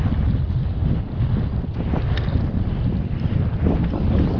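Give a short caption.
Wind buffeting the microphone while riding a bicycle.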